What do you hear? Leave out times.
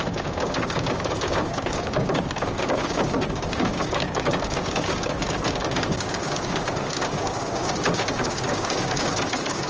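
Hail hitting the roof and windshield of a moving vehicle, a dense, continuous clatter of countless small impacts.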